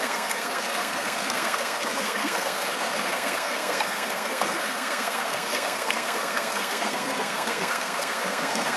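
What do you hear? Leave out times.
Shallow creek water rushing fast over rocks, a steady close-up rush with splashing and gurgling.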